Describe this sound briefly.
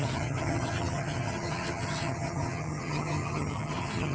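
Heavy semi-truck diesel engine running steadily with a deep, even hum, hauling tipper trailers on a dirt road.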